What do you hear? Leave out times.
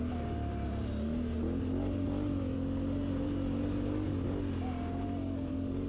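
Can-Am Outlander XMR 1000's V-twin engine running under changing throttle as the ATV rides, its revs rising and falling over a heavy low rumble.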